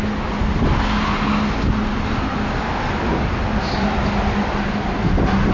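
Road traffic on a bridge: a steady wash of cars running past, with a low engine hum underneath.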